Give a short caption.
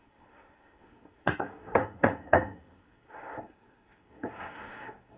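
Claw hammer knocking on the edge of an OSB tongue-and-groove subfloor panel to drive the joint together: a quick run of about five sharp wooden knocks, a short scrape.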